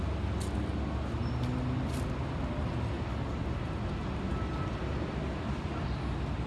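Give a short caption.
Street traffic noise: a steady low rumble of road-vehicle engines, with a few faint clicks.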